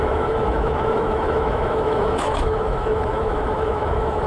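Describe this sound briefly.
Bicycle rolling along a paved trail at steady speed.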